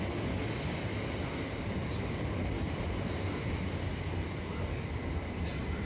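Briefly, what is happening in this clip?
Southern Class 377 Electrostar electric multiple unit running into the platform: a steady rumble of wheels on the rails with a thin, steady high whine over it.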